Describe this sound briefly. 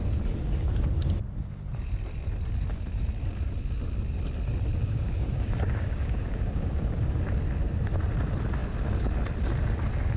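Wind rushing over the camera microphone, with tyre rumble from a mountain bike rolling fast down a dirt trail.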